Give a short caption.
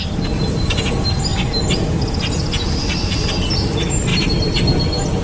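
Small birds chirping and calling faintly in short scattered notes, over a low steady rumble of outdoor background noise.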